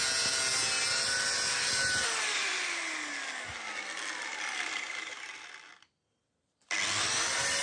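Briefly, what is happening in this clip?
Angle grinder cleaning rust off the steel of a square tube.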